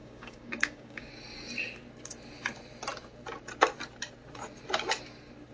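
Plastic clicks and light knocks as a Roomba 770's battery cover is laid over the freshly fitted battery and pressed into place, a few scattered taps over a faint steady hum.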